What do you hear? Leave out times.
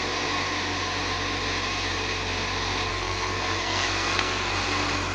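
Pot of fresh rice noodles at a rolling boil, a steady bubbling hiss over a low hum.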